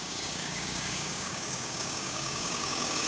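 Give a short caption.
Street traffic, with a motor vehicle's engine running steadily and growing gradually louder.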